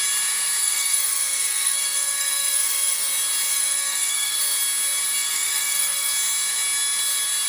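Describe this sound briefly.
High-speed handheld rotary tool with a small grinding stone running steadily against the steel of an adjustable wrench's jaw, a high whine that dips and wavers under load.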